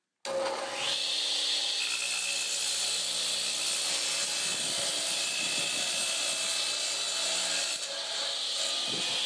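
Radial arm saw running and cutting across a thick rough-cut wooden plank, a loud steady high whine with the rasp of the blade in the wood. It starts abruptly about half a second in.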